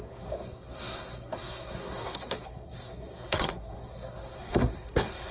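Soft rustling of cloth being handled, then a sharp thump about four and a half seconds in and a lighter knock just after, as a folded length of fabric is set down on a cutting mat.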